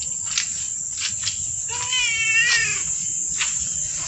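A cat meowing: one drawn-out meow, rising then falling in pitch, about two seconds in, and another starting right at the end.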